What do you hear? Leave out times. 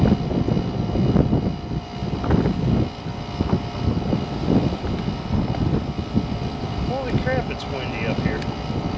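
Wind gusting across the microphone, a heavy rumble that rises and falls, with a faint steady mechanical hum beneath.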